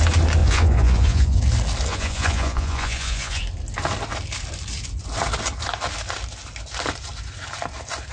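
Plastic packaging bags crinkling and rustling as small stove parts are handled and unwrapped by hand, with a few sharper crackles.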